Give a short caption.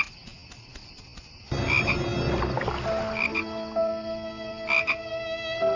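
Frogs croaking.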